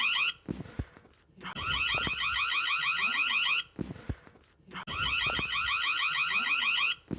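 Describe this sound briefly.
Indoor doorbell ringing over and over.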